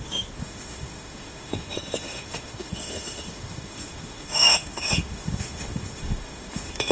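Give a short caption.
Refractory firebricks being dry-stacked by hand, hard ceramic bricks clinking and knocking against one another in irregular short clicks.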